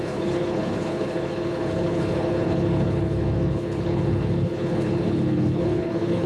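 Inside the passenger cabin of a DB Class 612 RegioSwinger diesel railcar: a steady diesel drone with several whining tones over a low rumble of the running gear.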